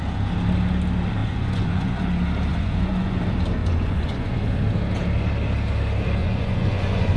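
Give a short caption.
Kenworth W900L sleeper semi tractor, running bobtail, drives slowly past under its diesel engine.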